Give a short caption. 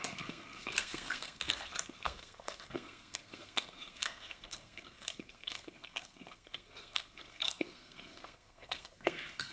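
Close-up chewing and biting of a crusty toasted-bread sandwich with melted cheese and sujuk: many small crisp crunches and wet mouth sounds.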